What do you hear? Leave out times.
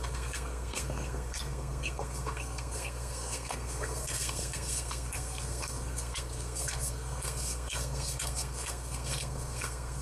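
A man eating braised pork ribs close to the microphone: faint wet mouth clicks and lip smacks scattered throughout.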